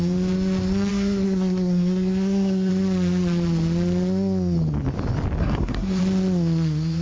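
FPV quadcopter's electric motors and propellers humming loudly, the pitch wavering up and down with the throttle. About five seconds in the pitch sinks and the hum breaks up into a rough rushing noise for about a second before climbing back to a steady hum.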